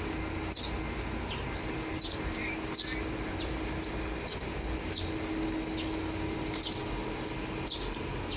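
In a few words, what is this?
bird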